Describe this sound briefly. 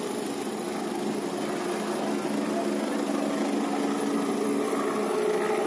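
Helicopter running loud and steady, with a continuous rotor and engine noise and a thin steady high whine, as it lifts off from the ground and climbs overhead.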